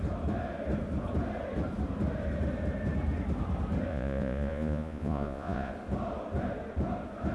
Millerntorstadion, guest fan block - supporters start bengal flares
FC St. Pauli against Werder Bremen, nearby the guest fan block. Before game starts, guest supporters start bengal flares